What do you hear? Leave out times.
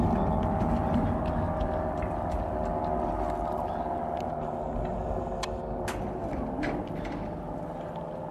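An engine's steady drone, slowly fading over the whole stretch, its pitch wavering slightly now and then.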